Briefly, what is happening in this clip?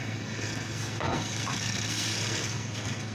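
Butcher's cleaver chopping goat meat on a wooden chopping block: sharp chops, a few spaced apart.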